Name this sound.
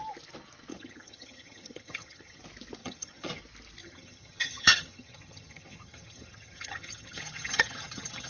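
dish washing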